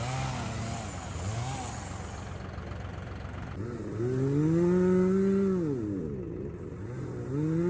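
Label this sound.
chainsaw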